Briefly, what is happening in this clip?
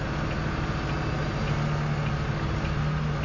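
Diesel engine of a Volvo FE 320 lorry running at a steady, even speed, with a couple of faint ticks.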